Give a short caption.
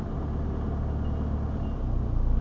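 Four-wheel-drive vehicle's engine and drivetrain working as it crawls along a dirt track, heard from inside the cabin.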